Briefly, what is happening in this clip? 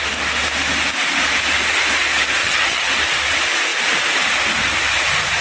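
Heavy rain falling steadily, an even hiss.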